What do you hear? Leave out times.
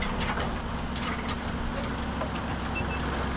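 Engine of a vintage crawler cable dragline running steadily under load as its winches are worked.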